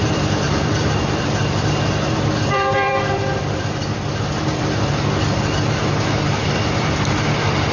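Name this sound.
passenger train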